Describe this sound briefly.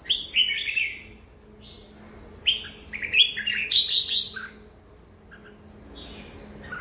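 Red-whiskered bulbul singing.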